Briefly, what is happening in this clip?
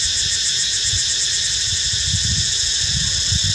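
Cicadas droning in a steady, high-pitched chorus, with a fast pulsing shimmer in the highest notes.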